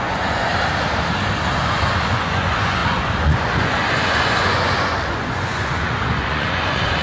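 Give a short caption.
Street traffic noise, with cars passing by in slow swells.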